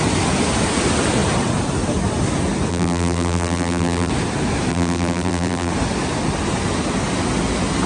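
Ocean surf breaking and washing through the shallows: a steady, dense rush of water noise.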